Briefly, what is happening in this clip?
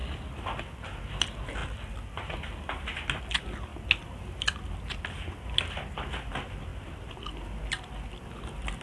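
Close-miked chewing of fried tilapia and rice, with irregular sharp clicks and smacks over a low steady hum.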